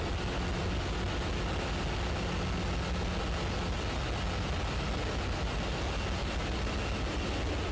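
Loud, steady din of a ship's engine room with the main engine running: a deep unbroken hum under a wide roar of machinery noise, with a faint steady high whine on top.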